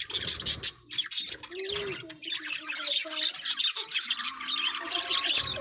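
A flock of budgerigars chattering, a dense run of rapid high chirps, warbles and squawks.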